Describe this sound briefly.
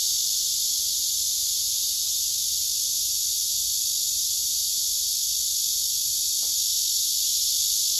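Male cicadas singing.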